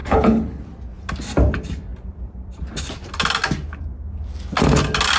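Ported McCulloch Pro Mac 850 chainsaw pulled over on its recoil starter rope four times, the last pull the loudest. The engine turns over against heavy compression and does not fire, as the tank holds no fuel.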